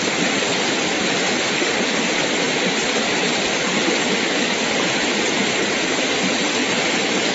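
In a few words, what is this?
stream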